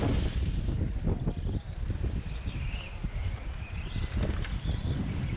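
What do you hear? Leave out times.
1/8-scale nitro on-road RC cars racing, their small glow engines whining high and rising and falling in pitch as they accelerate and brake around the track, over a steady low rumble.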